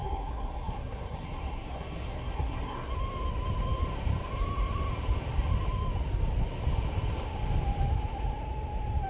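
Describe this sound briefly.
Paragliding variometer giving a steady tone that slowly rises and falls in pitch, tracking the rate of climb and sink to show where the lift is. Wind rumbles and buffets on the microphone underneath it.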